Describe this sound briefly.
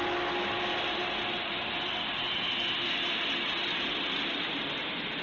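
Passenger coaches of a train hauled by an EU07 electric locomotive rolling past alongside the platform: a steady, loud rumble and clatter of wheels on rails.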